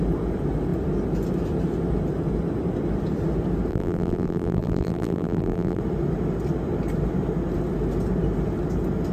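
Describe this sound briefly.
Steady cabin noise of an airliner in flight: an even, low drone of engines and rushing air heard inside the cabin by the window.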